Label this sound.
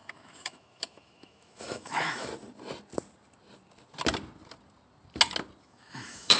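chainsaw oil cap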